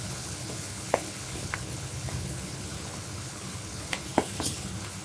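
Batter-coated peanuts deep-frying in hot oil on a medium flame: a steady sizzle as a fresh handful goes into the oil, with a few sharp ticks, the loudest cluster a little past four seconds in.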